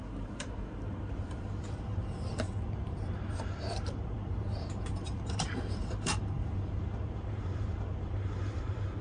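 Steady low hum in a train sleeping compartment, with a few sharp metallic clicks as a metal fold-down cup holder is handled. The loudest click comes about six seconds in, and another comes near the end as the storage net is touched.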